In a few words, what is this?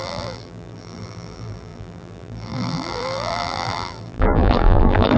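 snoring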